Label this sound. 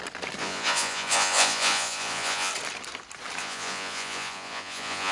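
paper bag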